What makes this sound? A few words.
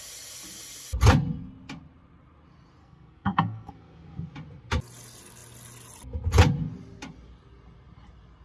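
kitchen sounds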